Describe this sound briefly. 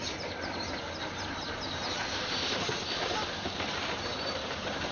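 Shantui DH17C2 crawler bulldozer working, its diesel engine running steadily under loud metallic clanking and recurring high squeals from its steel tracks.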